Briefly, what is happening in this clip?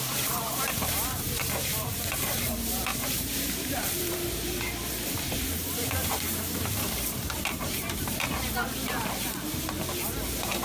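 A metal ladle stirring greens in a hot steel wok.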